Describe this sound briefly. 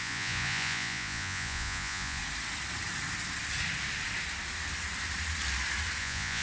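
Lego 12-volt train running steadily on plastic track: the electric motor whirring and the wheels rolling, with a few faint clicks along the way.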